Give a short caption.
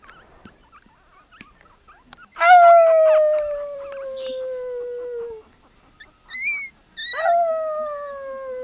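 Chihuahua puppy howling.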